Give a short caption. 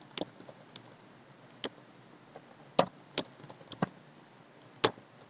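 Computer keyboard keystrokes: about a dozen faint, sharp clicks at irregular intervals while short terminal commands are typed.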